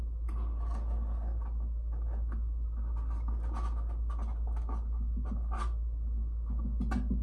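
Small clicks, taps and scrapes of a black board piece being handled and pressed into place among other panels inside a glass aquarium, over a steady low hum.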